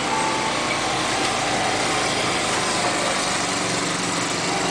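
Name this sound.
scooter engine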